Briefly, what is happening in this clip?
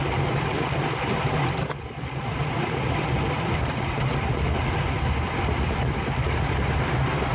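Wind rushing over the microphone of a bicycle-mounted camera at about 25 mph, mixed with the tyres rolling on the road.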